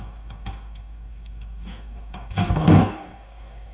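A plastic sink P-trap knocking against a plastic bucket: a sharp click at the start, a few faint taps, then one loud hollow knock about three seconds in.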